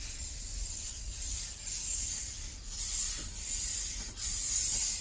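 Felt-tip marker drawing on flip-chart paper: a run of short rubbing strokes, each under a second and about a second apart.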